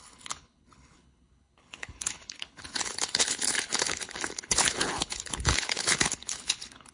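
Plastic cellophane trading-card pack being torn open and crinkled by hand, a dense crackling of wrapper that starts about one and a half seconds in after a brief quiet.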